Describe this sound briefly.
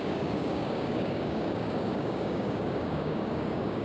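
Steady rushing of a shallow stream running over rocks and riffles.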